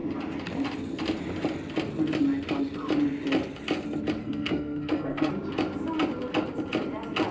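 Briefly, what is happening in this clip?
Chihuahua puppy licking at the metal ball-valve spout of a hanging water bottle.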